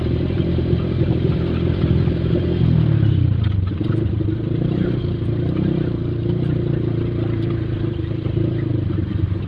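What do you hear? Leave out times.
Motorcycle engine running steadily under way, heard from on board.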